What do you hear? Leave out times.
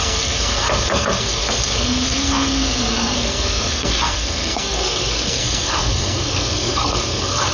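Sausage, onions and asparagus frying in skillets, sizzling steadily.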